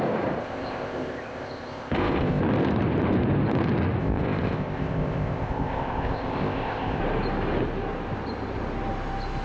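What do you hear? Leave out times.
Explosive demolition of a concrete tower block.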